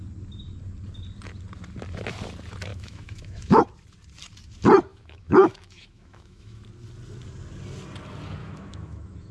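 Basset hound barking: three short, loud barks in the middle, the last two close together.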